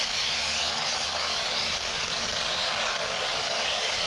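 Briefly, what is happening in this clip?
BAe Jetstream Super 31's twin Garrett TPE331 turboprop engines running as the aircraft taxis after landing.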